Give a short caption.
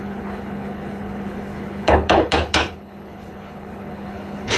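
Hand tools working small wooden parts.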